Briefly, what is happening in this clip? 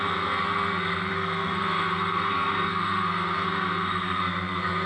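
DJI Phantom quadcopter's motors and propellers buzzing steadily in flight, heard from the camera on board: a loud, even drone of several tones whose pitch wavers slightly as the throttle shifts.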